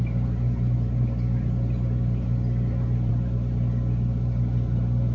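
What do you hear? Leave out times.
Steady mains-frequency hum from running aquarium equipment.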